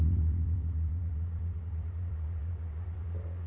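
Yamaha RBX375 five-string electric bass: a low chord tapped on the fretboard with both hands, piano style, ringing out and slowly fading, with a soft higher note near the end.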